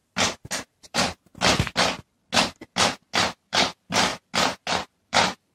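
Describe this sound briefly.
A cat clawing.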